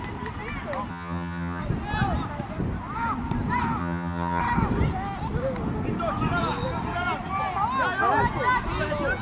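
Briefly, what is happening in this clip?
Young players' voices calling and shouting on the pitch: many short high calls overlapping one another, with a steady outdoor background behind them.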